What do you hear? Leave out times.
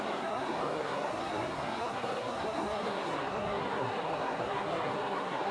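Steady in-flight cabin noise inside a KC-135R Stratotanker's boom operator station: a constant rush of airflow and jet engine noise, with a faint high steady whine.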